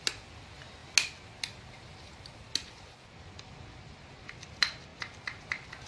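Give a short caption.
Putty knife scraping old gasket remnants off an air compressor's metal plate: a string of short, irregular scrapes and clicks as the blade catches on the plate.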